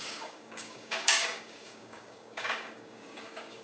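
A wooden spindle-back chair being shifted and turned on the floor: a few short scuffs and knocks, the loudest a little over a second in and another near three seconds.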